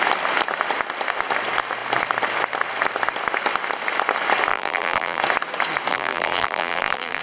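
Concert audience applauding: a dense, steady patter of many hands clapping. Near the end a band starts to play.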